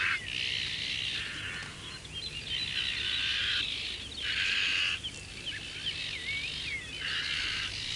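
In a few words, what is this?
magpie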